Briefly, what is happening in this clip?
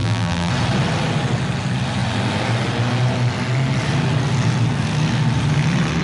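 Several compact demolition-derby cars' engines running hard and revving, their pitch rising and falling as the cars accelerate and back up, over a continuous din of mixed engine noise.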